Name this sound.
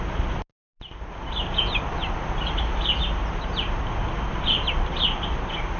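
sparrow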